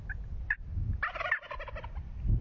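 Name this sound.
wild turkey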